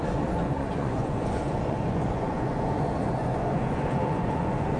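Dubai Metro train running at speed, a steady rumble of wheels and running gear heard inside the carriage.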